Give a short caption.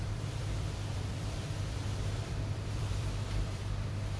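Steady low rumble of a vehicle driving on a rain-soaked highway, heard from inside the cab: engine drone with the hiss of tyres on the wet road.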